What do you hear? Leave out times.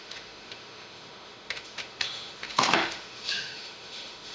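Phillips screwdriver backing mounting screws out of a sheet-metal optical disc drive casing: an irregular run of small clicks and taps.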